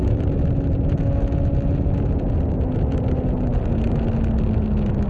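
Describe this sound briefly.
BMW S1000RR inline-four sport-bike engine heard from an onboard camera, with heavy wind rush on the microphone. The engine note climbs briefly.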